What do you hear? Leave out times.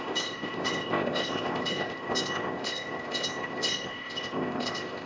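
Level-crossing warning bell ringing in rapid, even repeated dings. Meanwhile a 1960s-built diesel railcar approaches.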